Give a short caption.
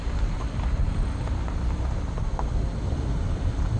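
Wind on the microphone of a camera mounted on a moving car's hood.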